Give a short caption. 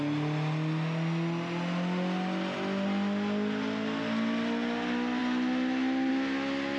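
Honda S2000's 2.0-litre four-cylinder engine doing a full-throttle dyno pull through an M2 Motorsport cat-back exhaust with its baffles fitted. The note rises steadily in pitch as the revs climb.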